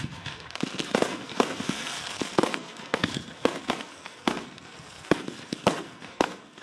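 Fireworks display, with aerial shells bursting overhead in a rapid, irregular series of sharp bangs, several a second, over a continuous hiss.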